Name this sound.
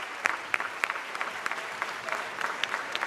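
applause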